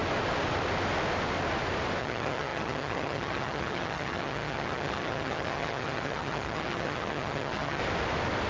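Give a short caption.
Steady rush of airflow over a wing-mounted camera's microphone on a Sonex light aircraft in flight, with a low steady hum from the engine and propeller underneath.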